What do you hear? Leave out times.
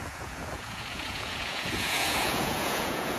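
Surf from a rough sea breaking and washing over a pebble shore, with wind rumbling on the microphone.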